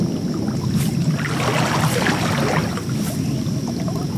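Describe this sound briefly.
Creek water sloshing and swirling around a person's legs as he wades through knee-to-waist-deep current.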